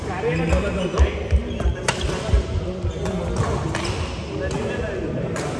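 Badminton rally: several sharp cracks of rackets striking the shuttlecock, a second or two apart, with players' footfalls thudding on the court in a large echoing hall.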